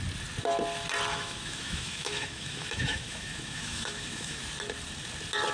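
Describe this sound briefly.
Metal spatula scraping and clanking against a steel wok as vegetables are stir-fried, over a steady sizzle of frying.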